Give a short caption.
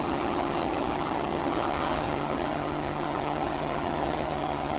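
Tractor's diesel engine running steadily at road speed, heard from inside the cab as a continuous drone with a low hum.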